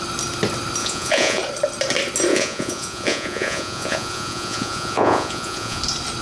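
A metal fork clicking and scraping against a jar of ghee and the rim of a nonstick wok, a quick run of light knocks, then a louder knock about five seconds in as the jar is set down on the counter. A faint steady hum runs underneath.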